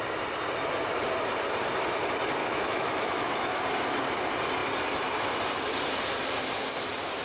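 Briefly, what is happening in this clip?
DR class 118 (V180) twin-engine diesel-hydraulic locomotive 118 552 running on its own.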